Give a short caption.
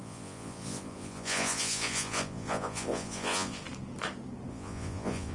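A quick run of clicks and rustles, like small objects being handled, with a few more single clicks later.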